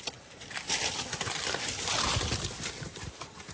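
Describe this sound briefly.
Footsteps and brushing through dry leaves and scrub on a dirt trail.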